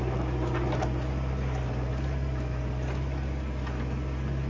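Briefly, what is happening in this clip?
Excavator's diesel engine running steadily under changing load, with a hydraulic whine that drifts up and down.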